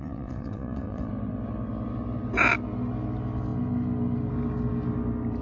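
Dirt bike engines running in a steady drone, with one short, loud squawk from a macaw a little under two and a half seconds in.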